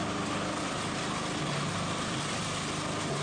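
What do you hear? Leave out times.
Multi-purpose chopper-shredder machine running steadily while green plant material is fed in and shredded: a dense, even mechanical noise with a steady low hum underneath.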